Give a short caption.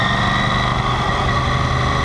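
Yamaha TDM 850 parallel-twin motorcycle engine running under way, with wind and road noise, heard from a camera mounted low by the front fork.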